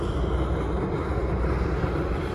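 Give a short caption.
Wind buffeting the microphone, a steady rushing noise that is heaviest in the low end.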